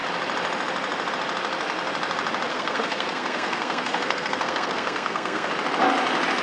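Volvo EC300 excavator working, its diesel engine running under load with a fast, even clatter as it swings its boom and bucket. There is a louder knock about six seconds in.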